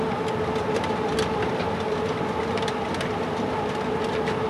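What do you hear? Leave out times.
Escalator running: a steady mechanical hum with a constant tone and scattered light clicks.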